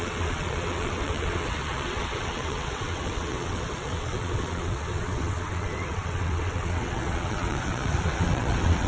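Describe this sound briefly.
Waves breaking on a sandy beach: a steady rushing surf noise with a rumbling low end.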